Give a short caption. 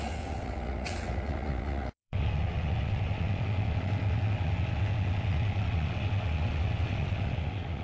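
Diesel shunting locomotive idling with a steady low engine drone.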